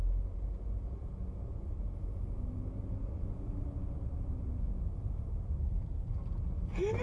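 Steady low rumble of a car's engine and road noise heard from inside the cabin through a dashcam microphone. About six and a half seconds in, a sudden loud commotion cuts in.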